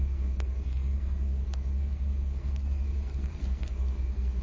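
Motor of a wooden river boat running steadily while under way, a heavy low rumble with a few sharp clicks.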